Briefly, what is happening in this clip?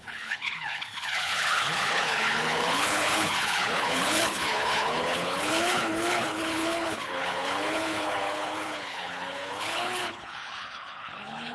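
Three-rotor rotary engine of a drift-built Mazda RX-7 revving hard, its pitch swinging up and down as the throttle is worked through the drift, with the rear tyres skidding and squealing.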